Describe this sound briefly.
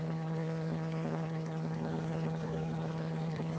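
De Havilland Beaver floatplane's engine and propeller running at high power through the takeoff run and climb-out, heard from inside the cabin.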